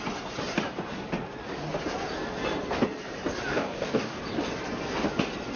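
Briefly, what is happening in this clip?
Railroad passenger coaches rolling past, a steady rumble of wheels on rail with irregular clicks as the wheels pass over the rail joints.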